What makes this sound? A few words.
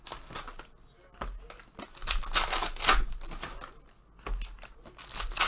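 card pack wrapper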